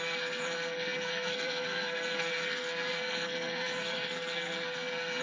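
McSchan lumber-mill whistle blowing one long, loud, steady note with a strong airy rush around it.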